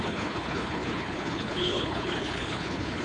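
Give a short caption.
A heavy vehicle engine running steadily, with a few brief sharp knocks.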